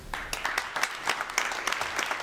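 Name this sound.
applause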